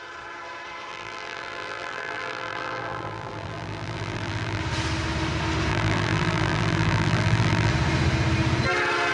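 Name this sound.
train horn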